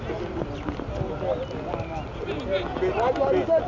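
Indistinct shouts and calls of football players during open play, over a low rumble, with a sharp knock near the end.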